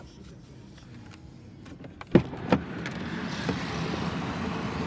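Two sharp clunks of the car's door latch as the door is opened, then a steady rush of outside noise coming in.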